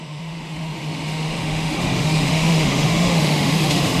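Gas camping stove burning under a pot: a steady hiss with a low hum beneath it, growing louder over the first two seconds, then even.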